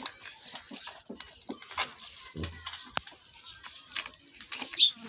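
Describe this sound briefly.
A calf suckling directly from a goat's teat: irregular wet sucking and smacking clicks.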